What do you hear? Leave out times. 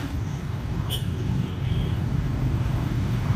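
Steady city street traffic, mostly motorbikes running past, with voices talking in the background.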